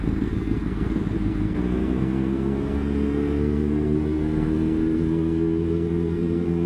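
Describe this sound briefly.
Honda CBR600RR inline-four engine running at low speed.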